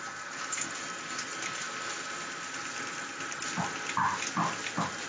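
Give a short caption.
Automatic ice cream stick loading and box-filling machine running, a steady mechanical whir and whine laced with fine, rapid clicking of its moving parts.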